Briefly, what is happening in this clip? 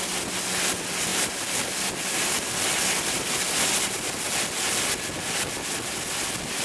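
Twin gas-turbine engines of a 50-foot monohull jet boat running at high speed: a steady high jet whine over the rush of water and wind.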